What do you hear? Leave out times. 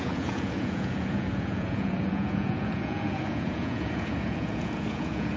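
Steady engine drone without a break, heaviest in the low range, with a faint wavering tone now and then.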